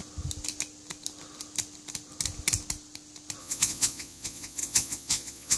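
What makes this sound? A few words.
lock pick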